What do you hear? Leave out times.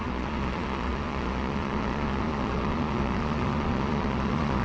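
Ford tractor diesel engines running steadily under load, pulling mounted ploughs through the soil.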